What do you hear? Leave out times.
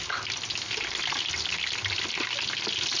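Hands tossing a wet salad of shredded vegetables and herbs in a metal bowl: a run of quick crackling, squelching clicks.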